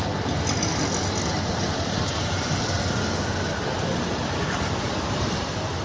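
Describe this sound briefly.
Steady road and traffic noise heard from a moving vehicle.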